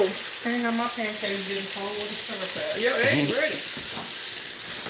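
Eggs sizzling in a nonstick skillet as a silicone spatula stirs and scrambles them. A person's voice sounds over the sizzle in stretches, with no clear words.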